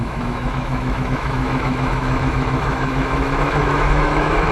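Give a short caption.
Jet ski engine pumping water to a Flyboard, its pitch climbing steadily as the throttle is held open.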